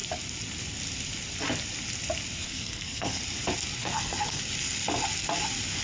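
Minced garlic, sliced jalapeño and Thai chili peppers sizzling in butter in a nonstick frying pan, a steady hiss. A wooden spatula stirs them, knocking and scraping against the pan in a run of sharp clicks from about halfway through.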